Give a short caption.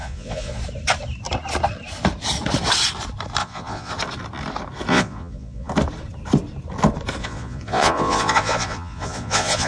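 Hands handling parts of a zero-turn mower around its air cleaner: scattered clicks, scrapes and knocks of plastic and metal, with a few sharp snaps spread through.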